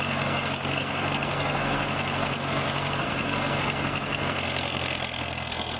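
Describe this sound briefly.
Massey-Harris 333 row-crop tractor engine running steadily, its note shifting a few times as the tractor drives off across the field and back.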